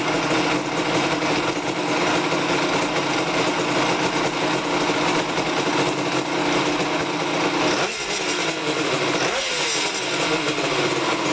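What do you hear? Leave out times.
Kawasaki KH250's air-cooled two-stroke three-cylinder engine idling through a Sugaya collector expansion chamber exhaust.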